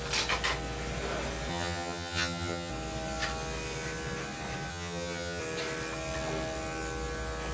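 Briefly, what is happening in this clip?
Electric dog grooming clippers running with a steady buzz as they shave a dog's coat. A few short clicks and knocks come at scattered moments.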